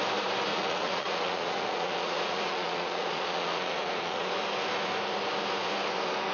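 Kearney & Trecker horizontal milling machine running a large slitting saw through thick CPVC plastic: a steady machine drone with the continuous hiss of the blade cutting.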